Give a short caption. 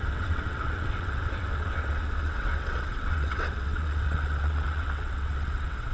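Vintage Dodge Power Wagon truck running on a trail.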